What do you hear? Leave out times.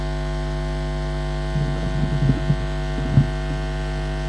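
Steady electrical mains hum in the sound system.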